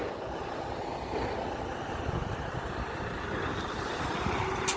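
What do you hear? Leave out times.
Semi truck's diesel engine running at low speed as the tractor-trailer maneuvers.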